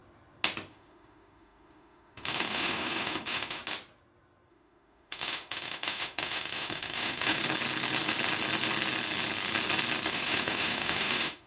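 Electric welder arcing on the ATV's cracked exhaust pipe in bursts of crackling hiss: a brief tack about half a second in, a bead of about a second and a half, then a longer bead of about six seconds that stops sharply near the end.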